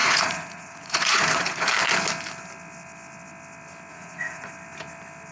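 Foil wrapper of a hockey card pack crinkling in three bursts over the first two and a half seconds, followed by a few faint clicks.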